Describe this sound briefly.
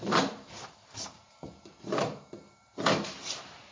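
Carpet being worked by hand into the edge at a sliding-door threshold.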